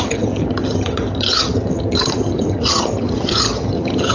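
Someone chewing crunchy snack chips: about six irregular crunches, one every half second to a second.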